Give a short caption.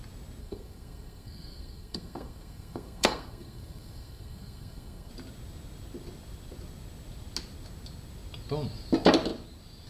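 Small metal clicks and taps as a piston compression ring is spread with pliers and worked onto an aluminium piston.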